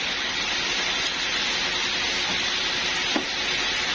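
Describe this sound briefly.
Band sawmill running as its blade saws through a teak log: a steady hiss with a faint high whine.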